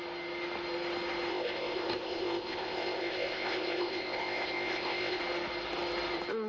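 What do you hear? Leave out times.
Upright vacuum cleaner motor running steadily with a whining hum.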